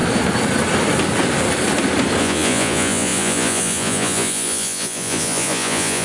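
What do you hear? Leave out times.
Freight train rolling past at close range: boxcars and tank cars rumbling and rattling, their wheels clacking over the rail joints.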